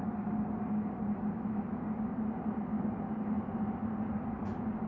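Toronto Rocket subway train running after pulling out of the station, heard from inside the car: a steady rumble with a low motor hum and a fainter higher tone that rises slightly in pitch.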